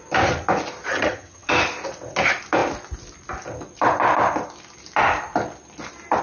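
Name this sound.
stirring spatula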